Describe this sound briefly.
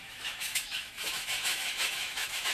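Plush electric flopping fish toy flapping and rustling against fabric in uneven bursts, with a few sharp clicks.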